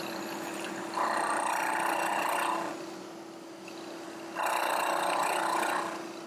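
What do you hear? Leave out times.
Milling machine spindle running with a steady hum while its cutter mills a pocket in purpleheart hardwood.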